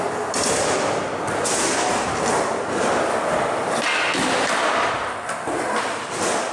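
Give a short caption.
Skateboard wheels rolling on a concrete floor, broken by several sharp clacks of the board popping and landing during flatground tricks.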